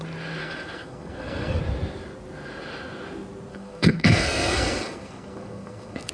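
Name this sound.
breathing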